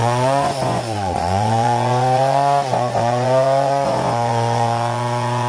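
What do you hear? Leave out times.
Two-stroke chainsaw engine running at high revs.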